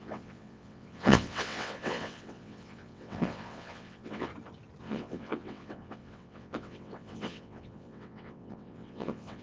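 Irregular knocks, taps and scrapes of a knife working a raw tuna fillet on a wooden cutting board, the loudest a sharp knock about a second in, over a faint steady background.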